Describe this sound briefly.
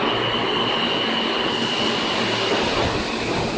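New York City subway train pulling into the station and along the platform, wheels clattering over the rail joints.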